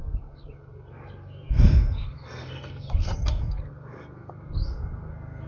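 Yamaha R15M's single-cylinder engine running with a low, even hum, surging briefly in a couple of short revs about two and three seconds in. Birds chirp faintly in the background.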